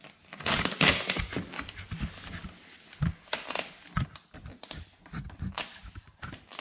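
A sheet of smoked vinyl tint film crinkling and peeling as it is handled, lifted and pressed onto a car tail light by hand: a string of short crackles, densest about half a second in.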